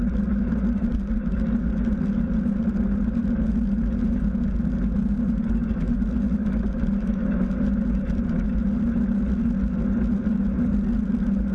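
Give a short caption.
Steady rolling noise of a bicycle ride picked up by a handlebar-level action camera: wind rumble on the microphone and a constant hum from the knobby front tyre on asphalt.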